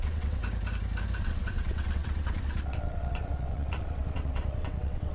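A vehicle engine idling steadily, with scattered light clicks and knocks over it.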